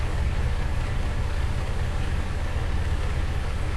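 Steady low hum with a faint hiss over it: the background noise of the voice recording, heard in a pause of the speech.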